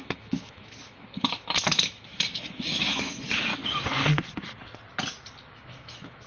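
Clicks and scraping of a small toy car being pushed and rolled across a tiled floor, with a louder knock about four seconds in.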